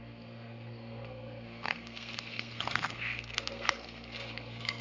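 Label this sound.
cling film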